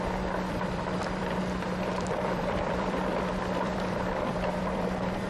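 Plastic toy trucks rolling over dirt and gravel: an irregular scatter of small crunches and clicks from the wheels on the stones, with a steady low hum underneath.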